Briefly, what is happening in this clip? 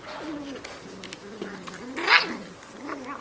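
Bernese Mountain Dog puppies whining and crying in wavering pitches as they play.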